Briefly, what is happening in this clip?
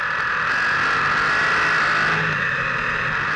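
360 sprint car's V8 engine running hard at racing speed, heard from an onboard camera in the cockpit, its pitch rising and falling slightly.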